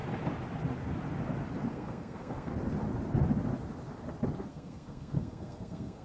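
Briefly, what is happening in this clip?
Thunder.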